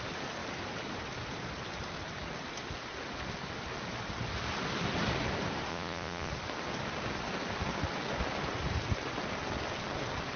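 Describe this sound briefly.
Steady rain falling, heard from under a fabric beach umbrella with water dripping off its edge.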